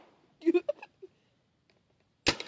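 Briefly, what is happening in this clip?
Paintball gun firing.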